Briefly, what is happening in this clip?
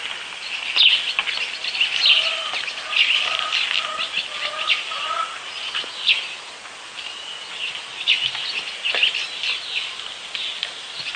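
Small birds chirping in quick, repeated short calls.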